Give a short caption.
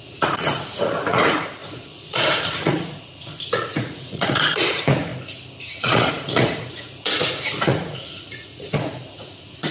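A utensil scraping and clinking against a stainless steel pressure cooker as beef chunks are stirred together with spices, in irregular strokes.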